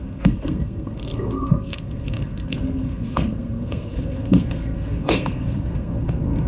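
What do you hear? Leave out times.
Fresh herb stems being snapped and leaves picked off by hand: scattered small sharp clicks and crackles at an irregular pace.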